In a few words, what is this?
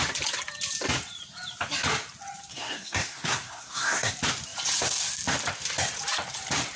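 rooster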